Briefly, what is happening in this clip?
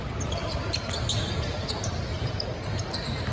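Basketball bouncing on a hardwood court in a large echoing gym, with voices of players and spectators throughout. Several short, high sneaker squeaks are heard along the way.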